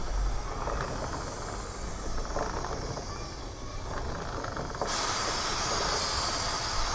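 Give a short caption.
Aerosol can of Motul C1 chain cleaner spraying onto a motorcycle drive chain to degrease it.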